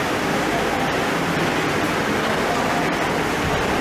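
Steady, fairly loud hiss of background noise with no distinct event in it: room and recording noise.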